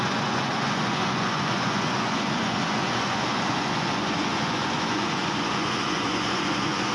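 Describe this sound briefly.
Perkins 2500-series diesel engine of a 400 kVA generator set running steadily at constant speed. It makes a continuous mechanical din with a steady low hum.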